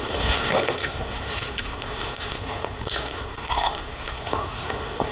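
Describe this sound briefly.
A person biting into and chewing fresh strawberries close to the microphone: wet mouth sounds with sharp clicks scattered through.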